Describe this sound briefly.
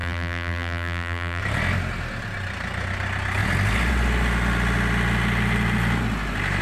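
John Deere 4600 compact tractor's three-cylinder diesel engine running as the tractor drives and works its front loader, the engine note shifting up and down several times.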